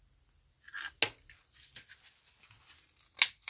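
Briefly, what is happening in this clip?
Handling noises at a work table: a satin doll dress rustling, with scattered sharp clicks and taps as a marker and other small tools are picked up and put down.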